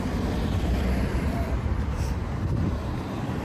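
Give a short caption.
A car driving past close by on the street.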